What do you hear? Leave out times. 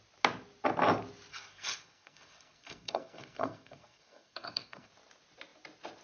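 Cordless impact driver spinning and hammering stainless bolts home through the polyethylene tub in bursts.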